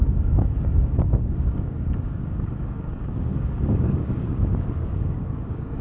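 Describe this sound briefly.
Motorcycle riding along the road: the engine running under heavy wind buffeting on the microphone.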